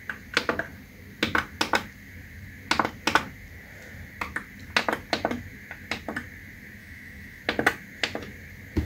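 Onkyo TX-NR808 AV receiver's front-panel input selector buttons clicking under a finger, pressed over and over at an irregular pace, often in quick pairs, as the inputs are stepped through one after another.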